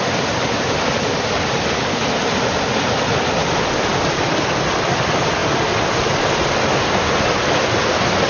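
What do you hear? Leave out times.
Mountain stream rushing over boulders in small cascades, a steady, unbroken rush of water.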